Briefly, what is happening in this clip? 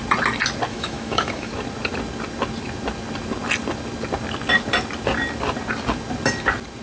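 A man chewing and eating close to the microphone, with scattered short clicks of metal chopsticks and a spoon against porcelain bowls and side dishes.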